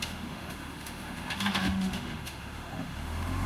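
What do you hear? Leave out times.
JCB backhoe loader's diesel engine working, revving up and easing off again and again as the machine scoops and carries soil in its front bucket.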